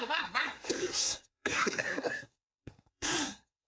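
Men laughing, the laughter dying down after about a second and a half into a few separate short breathy bursts with silent gaps between them.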